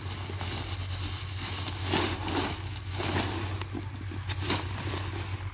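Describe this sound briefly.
Woven plastic sacks rustling and crinkling in several short bursts as they are opened and handled, over the steady low drone of a tractor engine running.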